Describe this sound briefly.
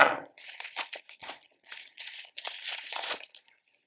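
Packaging crinkling and rustling in irregular bursts as small parts are unwrapped by hand.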